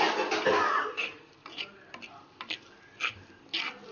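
A steel spoon stirring chopped shallots frying in oil in a clay pot, with sizzling and scraping against the pot. It is densest in the first second, then goes on as short separate scrapes about twice a second.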